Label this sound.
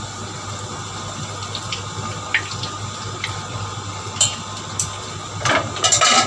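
dishes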